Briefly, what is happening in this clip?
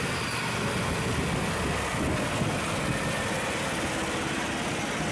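Homemade mini tractor's UD-2 two-cylinder air-cooled engine running steadily as the tractor drives.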